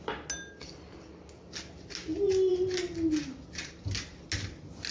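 Pepper grinder twisted over chicken, a run of short crisp grinding strokes a few times a second, with a ringing clink just after the start. About midway a short falling whine-like tone is the loudest sound.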